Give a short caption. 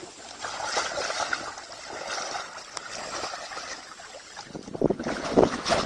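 Feet splashing and sloshing through shallow muddy water and wet grass in irregular bursts.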